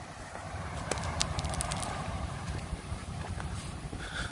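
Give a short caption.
Uneven low wind rumble on the microphone outdoors, with a few light clicks scattered through it.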